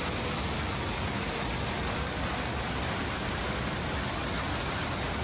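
Waterfall: white water rushing steadily down a steep rocky cascade, loud and even throughout.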